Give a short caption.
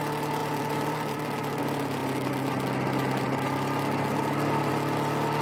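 Yamaha motorcycle engine running under load on a track lap, its pitch falling.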